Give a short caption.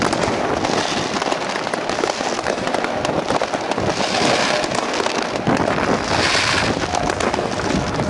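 Many fireworks and firecrackers going off at once in a dense, continuous crackle.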